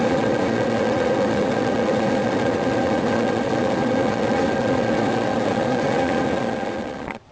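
Clausing metal lathe running under cut while the tool bit takes an interrupted cut across the copper bars of a generator armature's commutator, truing it up: a loud, steady machine whine. It stops suddenly near the end.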